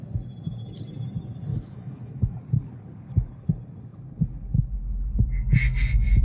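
A mother's heartbeat heard from inside the womb: repeated low double thumps over a steady low hum. A low rumble swells about halfway through, and a fast high-pitched pulsing starts near the end.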